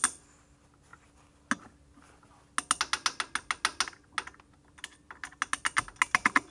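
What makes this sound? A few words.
ratchet wrench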